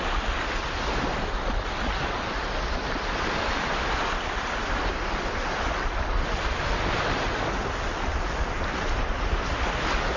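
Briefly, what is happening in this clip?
Black Sea surf washing onto the beach, with wind rumbling on the microphone; steady throughout.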